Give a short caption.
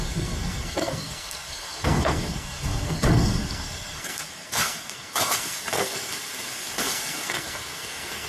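Irregular knocks and sharp clacks of bamboo being handled and worked, some in quick clusters.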